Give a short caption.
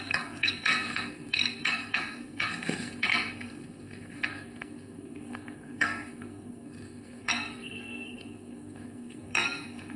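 Cut lemon pieces being tipped from a glass bowl onto a steel plate of sugar and spices.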